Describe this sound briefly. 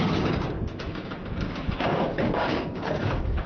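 Scrap metal being shifted and dropped.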